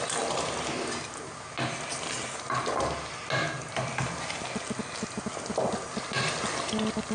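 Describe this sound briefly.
Wooden spoon stirring chunks of veal through thick tomato sauce in a pot, with soft sizzling from the sauce on the heat.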